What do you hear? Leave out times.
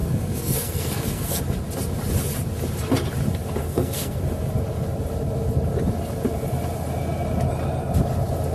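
Steady low rumble aboard a small fishing boat on open water, with a few scattered knocks.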